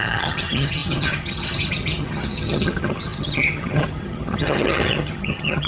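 Young chicks peeping in a brooder: many short, high-pitched chirps repeating throughout, with a couple of sharp knocks about three and a half and four and a half seconds in.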